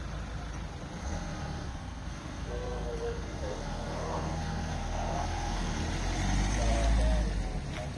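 Car engine running at low revs close by, with a low rumble that swells to its loudest about two-thirds of the way in and then fades; people talk faintly in the background.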